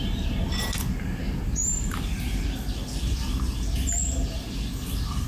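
A bird gives two short, high chirps about two seconds apart over a steady low background rumble, with a faint click about half a second in.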